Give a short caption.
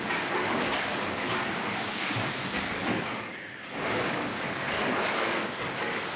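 Mineral water bottling line running.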